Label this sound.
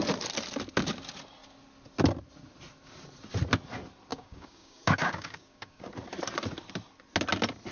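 handling noise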